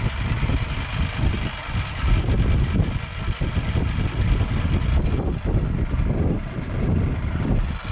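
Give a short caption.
Tractor engine running, heavily buffeted by wind on the microphone.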